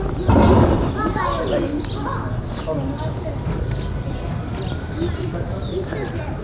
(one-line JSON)
{"title": "Mea Shearim, Jerusalem, Israel - Rekach alley, mea shearim", "date": "2015-03-25 11:23:00", "description": "soundwalk through the alley - contains a snippet of conversation in yiddish and children playing at a pretend wedding.", "latitude": "31.79", "longitude": "35.22", "altitude": "798", "timezone": "Asia/Jerusalem"}